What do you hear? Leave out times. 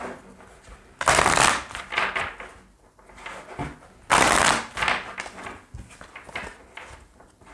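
A deck of oracle cards being shuffled by hand.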